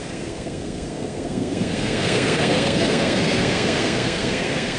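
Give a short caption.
Ocean waves breaking and washing in.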